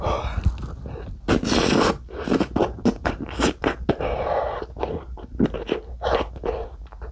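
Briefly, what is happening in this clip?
Close-miked mouth sounds of a man eating a spoonful of ice cream: wet smacks and clicks of the lips and tongue, with breathy huffs out through pursed lips as he cools a mouth burning from extra-spicy noodles.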